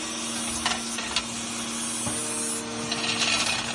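Ladder tube riveting machine running with a steady motor hum, a few sharp metal knocks as the ladder is worked through it, and a short hiss about three seconds in.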